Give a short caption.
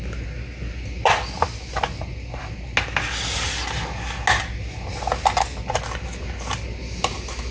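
Metal table knives clicking and scraping against the hard plastic casing of a cordless-vacuum battery pack as its seam is pried open.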